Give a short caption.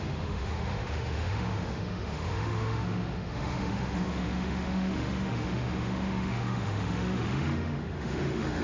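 Monster truck engine running loud and revving, its pitch climbing and dropping again and again.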